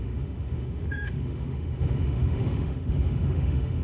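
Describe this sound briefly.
Steady low rumble inside a pickup truck's cab.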